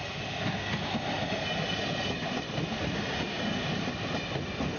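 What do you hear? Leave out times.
HŽ series 6111 electric multiple unit approaching and passing.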